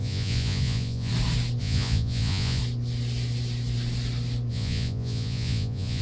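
Paintbrush strokes on a wall: a scrubbing brush-on-plaster rub repeated roughly twice a second, over a steady low electrical hum.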